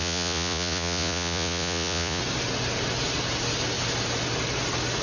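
Steady rushing noise with a low hum from a commercial kitchen's lit gas range and ventilation, with vegetables cooking in a sauté pan.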